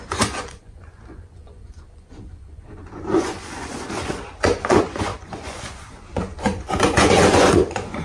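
Rustling and clicking of packaging being handled and unwrapped, in irregular spells, loudest in the second half.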